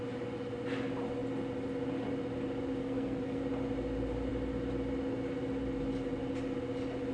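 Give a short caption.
Potter's wheel running with a steady hum while wet hands slide and squelch on the spinning clay vase.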